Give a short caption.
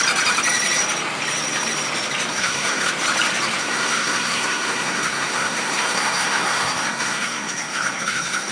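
Model railway train running around curved track.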